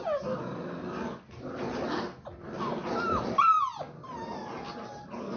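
Puppies growling in tug-of-war play over a rope toy, with a few short high whines and yips; a sharp yip about three and a half seconds in is the loudest sound.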